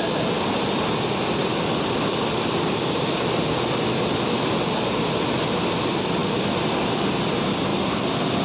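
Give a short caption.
Loud, steady noise of flour-mill machinery running, an even rushing sound with no rhythm or distinct tone.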